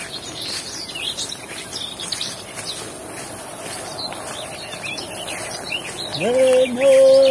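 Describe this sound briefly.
Several songbirds chirping and singing, faint.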